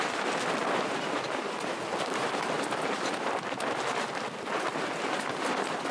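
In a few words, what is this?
wind noise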